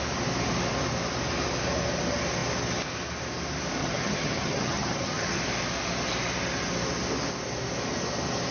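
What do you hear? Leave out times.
2004 OKK HM100S horizontal machining center milling a metal part, with a steady, loud hiss of coolant spray and cutting over the running machine.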